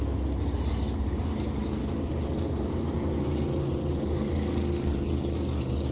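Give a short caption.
NASCAR Cup Series stock cars' V8 engines running at race speed as the cars pass the grandstand, a loud, steady sound with no break.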